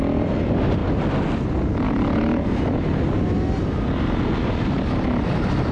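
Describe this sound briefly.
Dirt bike engine revving, its pitch rising and falling as the throttle opens and closes.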